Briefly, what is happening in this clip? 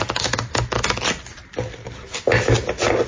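A deck of cards shuffled by hand.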